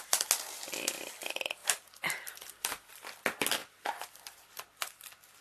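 Scissors cutting into the cellophane wrap of a cardboard box, then the plastic film crackling and crinkling as it is pulled off. The sound is a string of sharp clicks and crinkles, with a short fast rasp about a second in.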